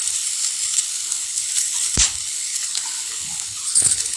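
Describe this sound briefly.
Potato sticks and peanuts sizzling in ghee in a kadhai, with a spatula stirring and knocking against the pan.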